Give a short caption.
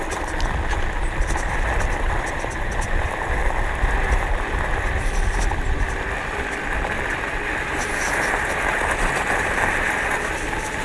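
Freego DK200 e-bike riding over a gravel dirt track.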